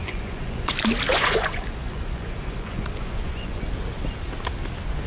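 A knock and a brief splash of water at a kayak about a second in, then faint, quiet background.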